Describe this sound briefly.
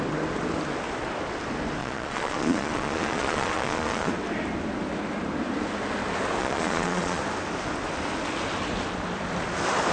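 Choppy inlet water and breaking waves, with wind buffeting the microphone. Under it.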